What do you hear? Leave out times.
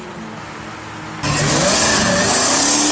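Car engines accelerating hard, revs climbing and dropping back through several gear changes. A quieter gap follows.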